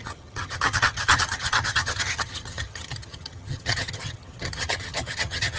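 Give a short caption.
Hand sanding a driftwood stick with a folded sheet of sandpaper.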